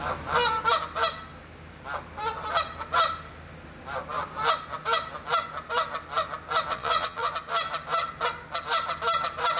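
Canada geese honking: a run of short, repeated honks, a brief lull about two seconds in, then honking almost without a break at two or three honks a second.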